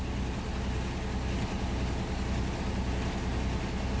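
Detroit DD15 diesel truck engine running steadily at idle during a parked DPF regeneration, a steady low drone heard from inside the cab while fuel is dosed into the exhaust.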